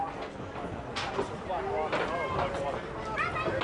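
Other people talking at a moderate distance over a steady crowd and outdoor background, with a couple of brief knocks.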